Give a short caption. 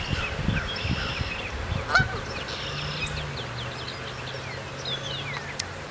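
A flock of birds calling: many short, quickly falling calls, overlapping throughout.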